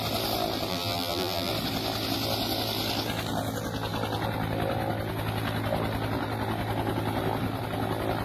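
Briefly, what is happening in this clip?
Helicopter idling on the ground with its rotor turning: a steady, loud run of turbine and rotor.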